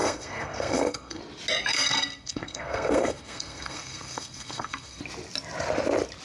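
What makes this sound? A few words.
slurping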